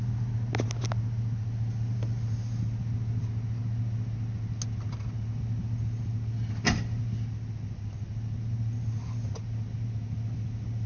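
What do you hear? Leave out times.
Engine idling steadily, heard from inside the cab while the four-wheel-drive selector is worked, with a few sharp clicks.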